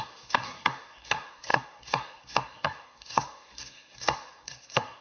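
Chef's knife chopping green chili on a wooden cutting board: steady, even knocks of the blade on the wood, about two to three a second.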